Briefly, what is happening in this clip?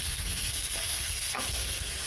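Chopped onion sizzling in hot oil on a wide flat tawa, a steady frying hiss. A wooden spatula stirs it, knocking on the tawa several times with short ringing taps.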